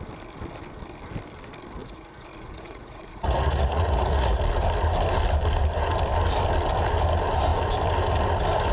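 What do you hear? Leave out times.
Steady rushing wind and road noise picked up by a handlebar-mounted camera on a road bicycle climbing.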